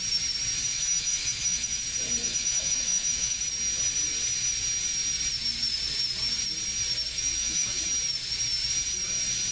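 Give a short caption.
High-speed handheld rotary tool with a number 3 carbide bit, stippling wood: a steady high-pitched whine with a fainter, higher overtone, its pitch dipping slightly now and then as the spinning bit is tapped into the stock.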